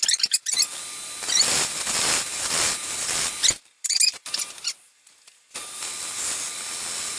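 Lathe tool cutting a spinning hemlock blank on a 1952 Logan 920 metal lathe: a rasping cut in spells with short high squeaks, broken by two brief pauses, then a steadier cut toward the end.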